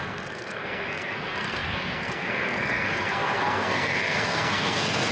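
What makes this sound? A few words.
car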